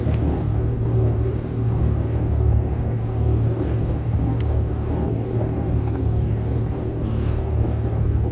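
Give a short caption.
Jet ski engine running with a steady low hum.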